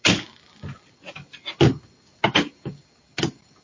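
Handling noise: an irregular run of short clacks and rustles, about ten in four seconds, the loudest near the start and a little under two seconds in, of trading cards in hard plastic holders being picked up and set down.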